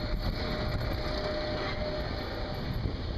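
Expedition Everest roller coaster train rolling along its steel track: a steady rumble, with a faint whine in the middle and a few light clicks.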